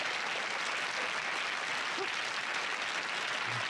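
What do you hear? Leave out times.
Studio audience applauding steadily, a dense even clapping that holds through the whole stretch, with a few faint cheers or voices in it.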